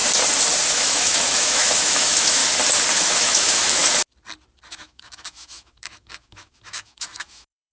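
Oyster and chive pancake frying in oil in a pan: a steady sizzle with small pops, cutting off suddenly about four seconds in. Then only a few faint, scattered ticks.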